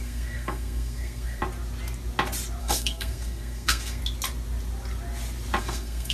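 Bengal kitten pawing at shallow bathwater: irregular small pats and splashes, about a dozen spread over several seconds, over a steady low hum.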